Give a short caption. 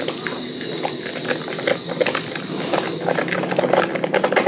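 Hands squeezing and kneading a soaked, softened bar of Lervia milk soap in a basin of soapy water: wet squelching and crackling lather with many small clicks.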